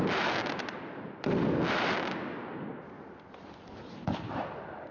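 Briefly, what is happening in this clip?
Skycrafter Heist consumer firework cakes firing.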